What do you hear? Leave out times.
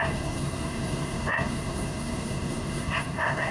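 Coyote-type calls.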